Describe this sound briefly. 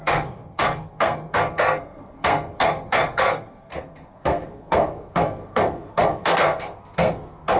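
Hand hammer striking a white-hot forge-welded billet of farrier's rasp, high-carbon wagon-tire steel and wrought iron on the anvil.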